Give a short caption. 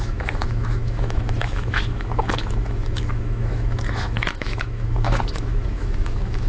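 Close-up eating sounds of soft layered cream cake: many short wet mouth clicks and smacks, mixed with clicks of a spoon and a clear plastic cup, over a steady low hum.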